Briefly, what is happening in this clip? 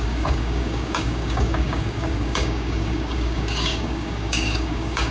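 A utensil clicking and scraping against a skillet as a tomato-based stewed salt cod is stirred: irregular taps, a couple of them sharper, over a steady low hum.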